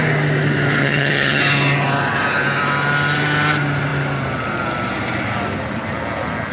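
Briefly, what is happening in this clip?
Small kart engine running loudly and steadily in the pit area.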